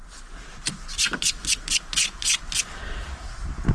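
About eight quick, scratchy rubbing strokes over two seconds, like a hand or glove brushing a surface, then a soft thump near the end.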